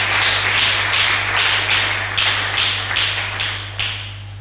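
A congregation clapping together in a steady rhythm, about three claps a second, in answer to a call to acclaim the Lord. The clapping dies away near the end.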